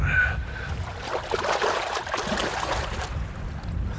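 Shallow river water splashing and lapping around an angler's hands and waders as he holds a freshly unhooked Arctic char in the water to release it, with wind buffeting the microphone.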